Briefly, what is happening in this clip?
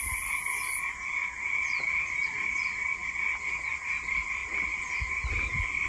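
Steady, unbroken chorus of calling animals, a continuous trill at two pitches, with irregular low rumbles on the microphone.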